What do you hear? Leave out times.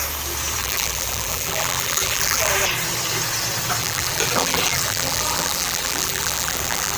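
Garlic, onion and tomato sautéing in oil in a wok, a steady sizzle, while a metal spoon stirs and clinks against the pan a few times.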